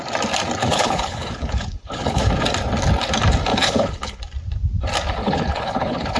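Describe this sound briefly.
Battery-powered ride-on toy Ford pickup truck driving over gravel: its small electric drive motors whine over the crunch of its wheels on the stones.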